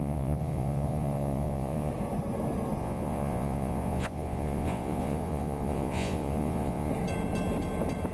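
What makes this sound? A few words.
diesel locomotive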